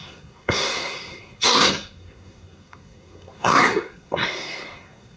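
A man making loud, exaggerated breath noises: a hissing breath about half a second in, then a sharp, louder burst, and another sharp burst about three and a half seconds in followed by a softer one.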